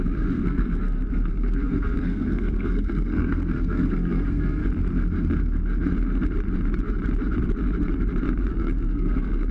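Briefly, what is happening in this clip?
Polaris RZR 570 side-by-side's single-cylinder engine running steadily while driving along a dirt trail.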